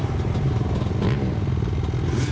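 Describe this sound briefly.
A pack of off-road dirt bikes running on a start line. Several riders blip their throttles, so overlapping engine notes keep rising and falling over the steady running of the rest.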